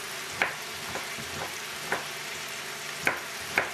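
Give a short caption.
Onion, mushrooms and peppers sizzling steadily in oil in a frying pan, with a kitchen knife knocking sharply on a wooden cutting board at uneven intervals as tomatoes are cut.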